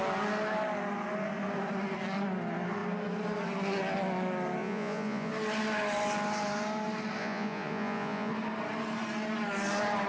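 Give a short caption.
A field of dirt-track race cars running laps together, loud, their several engines overlapping and rising and falling in pitch as the drivers get on and off the throttle.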